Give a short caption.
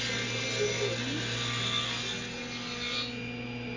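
Multi-blade gang rip saw running with a steady hum while its feed roller pushes a board through the blades, ripping it into strips.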